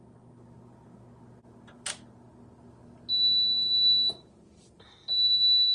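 PYD Life mini sublimation oven signalling the end of its timed cycle with two long, high, steady beeps, the first about three seconds in and the second near the end. Its low running hum stops with the first beep.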